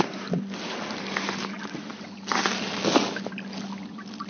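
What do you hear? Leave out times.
Water trickling and sloshing along the hull of an electric-motor kayak under way, over a steady low hum from its motor drive.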